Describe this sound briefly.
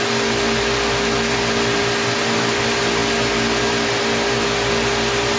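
Steady machine hum with an even hiss, like a running kitchen fan or appliance.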